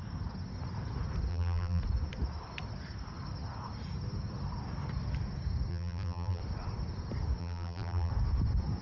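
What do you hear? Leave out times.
Volleyball being passed on a sand court: about six sharp slaps of hands and forearms on the ball, spread out.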